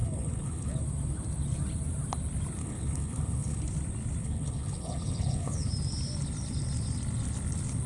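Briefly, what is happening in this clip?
Outdoor ambience with a steady low rumble and a thin, steady high whine.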